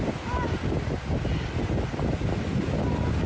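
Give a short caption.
Ocean surf breaking and washing around the shallows, with wind buffeting the microphone, and scattered short shouts and voices from people in the water.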